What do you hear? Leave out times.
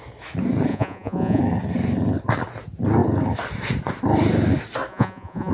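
Dog growling playfully during rough play with a toy and a person's hand.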